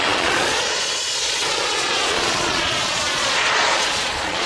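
Radio-controlled model jet's turbine engine running in flight, a loud rushing whine whose pitch sweeps up and back down as the jet turns and passes.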